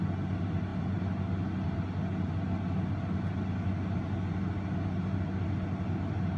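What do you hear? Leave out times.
Steady low mechanical hum over an even background noise, unchanging throughout.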